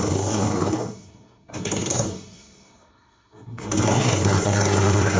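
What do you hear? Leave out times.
Renovation work upstairs: a power drill running in bursts.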